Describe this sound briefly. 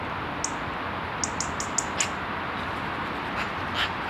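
Birds calling: short, very high clicks and calls in quick clusters of two to four, with a few brief chirps in between, over a steady background rush.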